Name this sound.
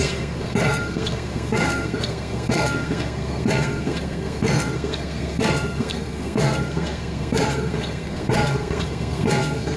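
pile driver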